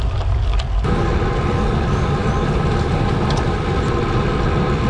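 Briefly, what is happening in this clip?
Wind buffeting the microphone of a camera riding on a moving bicycle: a loud, steady low rumble with tyre and road noise and a few clicks.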